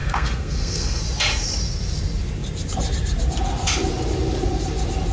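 Paintbrush working tempera paint: a few short taps and scrapes as the brush is worked in the water cup and paint tray, then soft brushing of the bristles on paper.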